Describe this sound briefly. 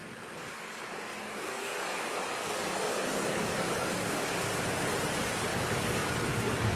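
UAZ-469 off-roader's engine revving hard as it ploughs through deep mud, its pitch rising and falling with the throttle.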